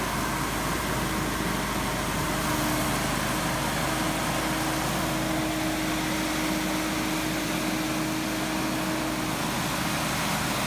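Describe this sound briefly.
Hurricane X3 stand-on leaf blower running steadily as it blows leaves: a loud, even rush of air from its fan over the engine's constant hum.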